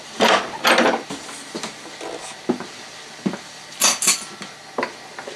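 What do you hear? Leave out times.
A wooden closet door being opened and handled, making a few separate knocks and bumps.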